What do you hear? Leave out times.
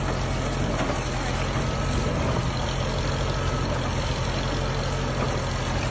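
International Harvester 55W baler working at full operation, with a tractor engine running steadily. The baler is being fed loose hay. Faint knocks can be heard from its machinery.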